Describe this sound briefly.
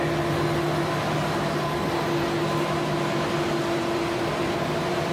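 Snack food extrusion line machinery running steadily: a continuous mechanical hum and hiss with steady low tones.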